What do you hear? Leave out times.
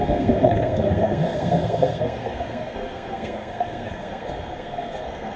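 Scuba regulator exhaust bubbles gurgling and rumbling as a diver breathes out, heard underwater.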